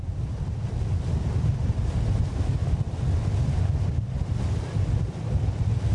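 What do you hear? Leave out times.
Wind buffeting the microphone at the bow of a Nelson 34 motor cruiser under way at about 12 knots, over the rush of water along the hull. It is a steady, noisy rumble, heaviest in the low end.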